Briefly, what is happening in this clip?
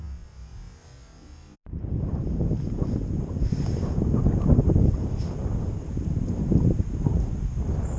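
Wind buffeting the camera microphone in gusts.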